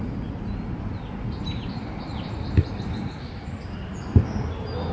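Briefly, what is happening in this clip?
Outdoor background of birds chirping on and off over a steady low rumble of noise.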